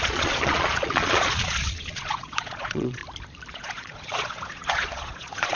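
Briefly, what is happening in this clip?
Shallow muddy water splashing and sloshing as a person wades and grabs a fish with his hands.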